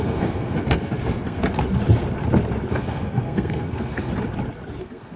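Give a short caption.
Pedal boat being pedalled.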